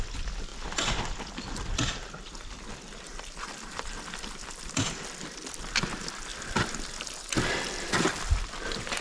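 Ice axes and crampons striking water ice: a run of sharp, irregular knocks, each on its own, roughly one every second or so.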